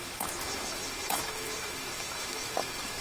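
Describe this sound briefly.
A few sharp knocks early on as a large knife cuts into a big hanging fish.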